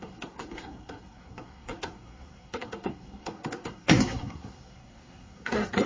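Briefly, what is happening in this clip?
Plastic sink waste trap and pipe fittings being handled and worked with hand tools.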